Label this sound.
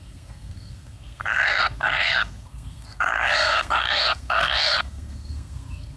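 kingfisher chick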